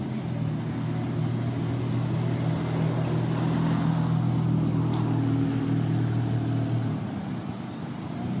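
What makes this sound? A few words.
vehicle engine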